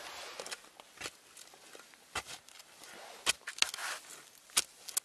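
Scattered sharp clicks and knocks with brief scraping, from digging in the ground and handling the finds pulled out of it.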